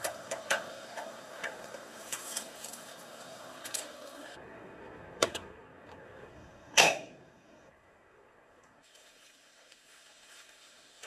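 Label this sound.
roll-over jig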